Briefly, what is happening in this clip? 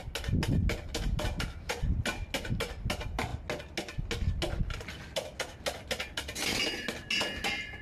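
Snow shovel chipping at a glaze of ice on pavement.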